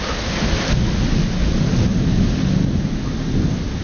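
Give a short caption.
Heavy thunderstorm downpour: a dense, loud hiss of rain on the street and pavement, with a deep rumble underneath.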